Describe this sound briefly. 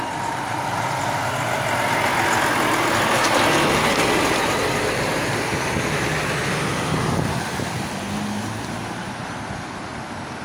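Heavy lorries with diesel engines passing close by, amid road traffic noise. A livestock lorry goes by first.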